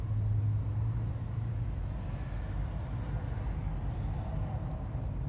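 Steady low rumble of road traffic, with a vehicle's engine hum standing out for the first couple of seconds.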